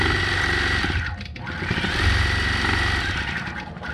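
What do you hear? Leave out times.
Longarm quilting machine stitching across a quilt.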